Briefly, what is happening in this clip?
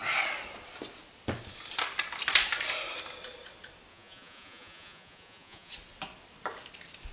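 Scattered handling clicks and scrapes.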